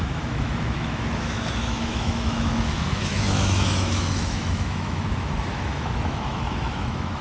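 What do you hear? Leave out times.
Road traffic: cars passing over a steady low rumble.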